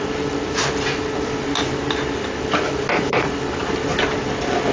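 Small clicks and taps of a cable and fingers against metal brackets and parts in a pinball machine as a wire is threaded through a hole in the metal cannon base, with two sharper clicks about three seconds in, over a faint steady hum.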